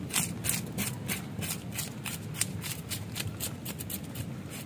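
A knife scraping the thick scales off the side of a whole mala-bangus fish in quick repeated strokes, about four to five a second.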